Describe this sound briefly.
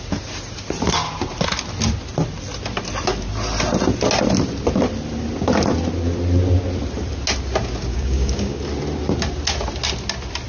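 Irregular light clicks and knocks of something being handled.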